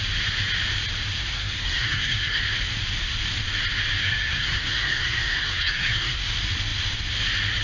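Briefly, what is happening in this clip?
Touring motorcycle cruising at steady road speed: a constant low engine drone under heavy wind rush on the camera microphone.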